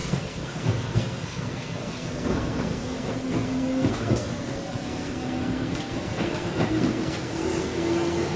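Interior running sound of a Tobu 8000 series resistance-controlled electric train under way: the car's TM-63 traction motors hum with a faint whine that slowly rises in pitch, over wheel noise and the clicks of the wheels crossing rail joints.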